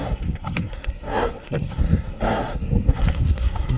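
Hiker's footsteps on a dirt trail, an uneven run of low thuds, with heavy breathing: three breaths about a second apart.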